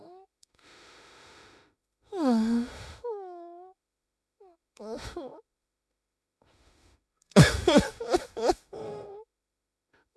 AS028438 grief
voice of user AS028438
affliction, anguish, grief, heartache, heartbreak, human, male, man, sorriness, sorrow, vocal, voice, woe, wordless